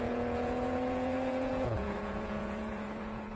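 Toyota GR Supra's 3.0-litre turbocharged straight-six engine and exhaust pulling under acceleration. Its pitch rises slowly, then drops sharply about one and a half seconds in at an upshift before holding steady.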